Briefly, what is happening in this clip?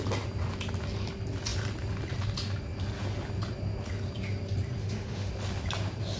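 Wet, sticky eating sounds of crab in thick sauce being picked apart by hand and eaten, with squelches, mouth smacks and small clicks of shell, over a steady low hum.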